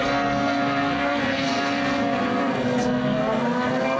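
Outboard engines of small racing boats running flat out at high revs: a steady, high, buzzing engine note. About three seconds in, one note bends in pitch as the boats pass.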